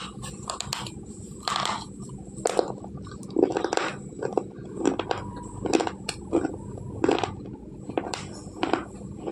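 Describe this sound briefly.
Slate pencils bitten and chewed a whole bunch at a time.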